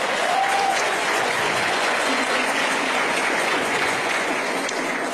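Audience applauding, steady and then dying away near the end.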